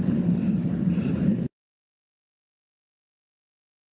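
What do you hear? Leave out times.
Limited sportsman speedway cars' engines running at low revs in a steady drone as the cars roll slowly on the dirt.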